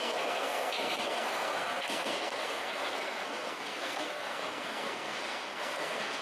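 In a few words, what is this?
train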